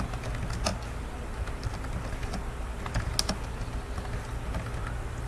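Typing on a computer keyboard: irregular key clicks, a few sharper ones about three and a half seconds in, over a steady low hum.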